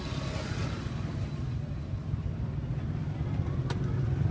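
Steady low rumble of street traffic, with a sharp click a little before the end.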